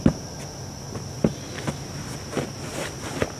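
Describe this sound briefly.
A person lying down on a groundsheet, body and clothing knocking and rustling against the ground.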